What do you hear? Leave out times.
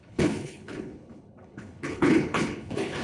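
Knocks and clatter of tools and household items being handled, moved and set down.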